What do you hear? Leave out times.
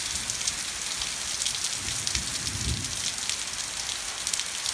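Heavy rain pouring down on pavement and foliage: a steady hiss with many close drops ticking, and a few low thumps.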